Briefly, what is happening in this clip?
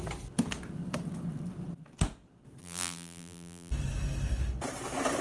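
A series of separate raw household sound recordings.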